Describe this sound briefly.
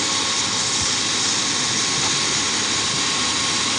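Heavy tipper dump truck's diesel engine running loud and steady while its body is raised to tip the load.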